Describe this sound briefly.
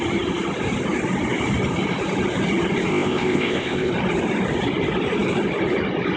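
Container freight train rolling past.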